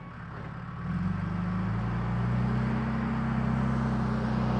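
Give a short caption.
Diesel engine of a yellow loader tractor working dirt, running loud and steady.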